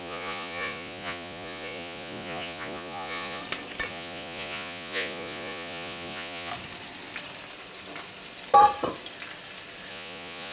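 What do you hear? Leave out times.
Langoustines frying in oil in a pan, sizzling steadily while a wooden spoon stirs and scrapes them with small clicks.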